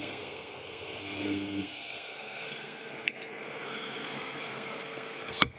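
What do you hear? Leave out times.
Pillar drill running while machining a steel tube.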